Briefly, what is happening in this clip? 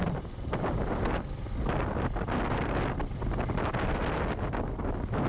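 Heavy wind buffeting the microphone during a motorized ride, with an engine rumbling underneath.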